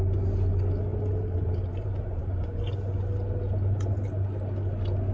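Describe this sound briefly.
Steady low hum of a car's engine and air conditioning heard inside the cabin.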